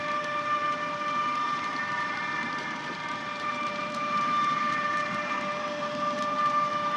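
ESU LokSound 5 sound decoder in a Roco model of a DB class 185 electric locomotive, playing the locomotive's running sound through its upgraded speaker: a steady electric whine of several held tones over a soft rolling hiss.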